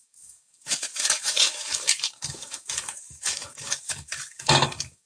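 Brown paper wrapping crackling and tearing as it is pulled off a boxed axe head by hand, followed by two sharp knocks about half a second apart near the end.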